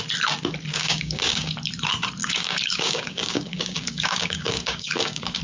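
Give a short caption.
Hard sugar-candy shell of a tangerine tanghulu crunching and cracking between the teeth as it is chewed close to the microphone.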